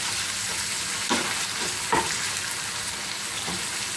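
Beef mince sizzling as it fries in olive oil in a frying pan, stirred with a wooden spatula that scrapes and knocks sharply against the pan twice, about a second in and again about two seconds in.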